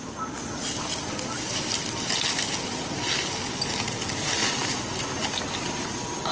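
Rustling and crackling in grass and leaves as long-tailed macaques move about, a few short sharp rustles over a steady outdoor background, the loudest about two seconds in and again near the end.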